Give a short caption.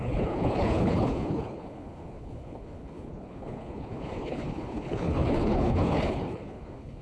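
Surf on a sandy beach.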